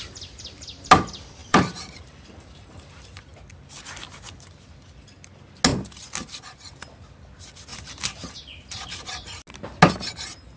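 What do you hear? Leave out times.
Knife striking a wooden chopping board while cutting fish: about half a dozen sharp knocks.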